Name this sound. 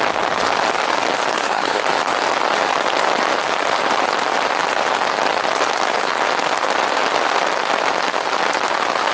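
rain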